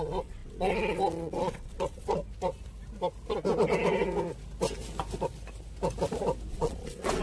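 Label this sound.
cormorant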